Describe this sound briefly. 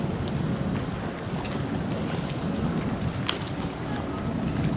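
Sea-Doo RXT personal watercraft running at speed on open water, heard from a distance as a steady rumble mixed with wind on the microphone.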